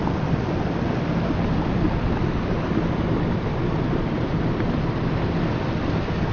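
Steady rush of flowing river water, an even noise that holds at one level throughout.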